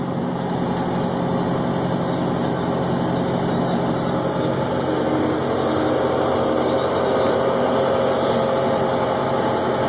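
John Deere 6420 tractor's diesel engine running steadily while it pulls a twin-rotor hay rake, heard from inside the cab as a constant low drone.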